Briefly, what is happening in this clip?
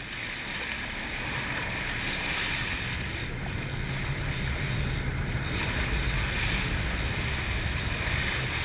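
Twin diesel engines of a 57-foot Bertram sportfishing boat running with a steady low hum, under the rush and splash of whitewater churning at the stern and wind on the microphone.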